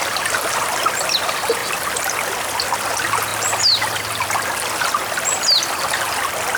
early evening in the swamp near Utena (Lithuania)